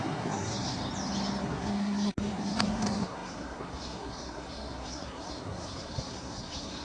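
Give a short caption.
Small birds chirping in quick repeated phrases over steady outdoor background noise.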